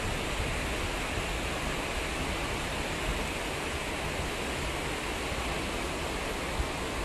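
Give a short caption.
Heavy rain falling in a steady downpour, a constant even hiss.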